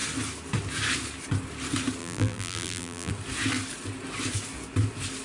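Hands rubbing and kneading a salt-and-spice dry cure into a raw pork shoulder on a worktop: a rough rasping rub broken by dull thumps as the meat is pressed and turned, two of them louder, one about two seconds in and one near the end.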